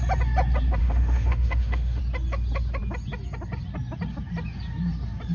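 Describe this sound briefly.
Sweater 5K gamefowl rooster and Yellow Leg Hatch pullets clucking and calling, with crowing.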